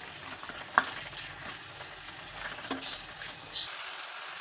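Chicken karahi being stir-fried in ghee in a metal pan: a faint sizzle, with a few light scrapes and knocks of a wooden spatula against the pan. It is the bhuna stage, with the water cooked off and the ghee separated.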